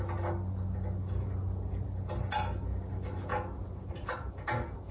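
A few faint, irregular clicks and scrapes of a helicoil thread insert being turned by hand into a tapped hole on its installation tool.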